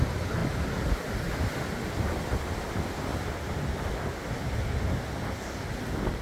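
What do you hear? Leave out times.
Hurricane Ian's wind blowing hard with rain, a steady rushing noise.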